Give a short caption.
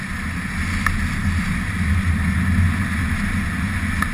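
Skis sliding and carving over groomed snow with wind rushing past the microphone, starting quiet and growing steadily louder as speed builds, with a few sharp clicks along the way.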